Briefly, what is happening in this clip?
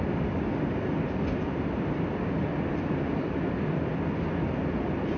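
Airliner cabin noise at cruise: a steady, even rush of engine and airflow noise heard from inside the cabin.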